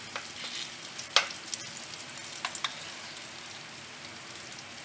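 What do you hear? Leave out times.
Moong dal vadas deep-frying in hot oil.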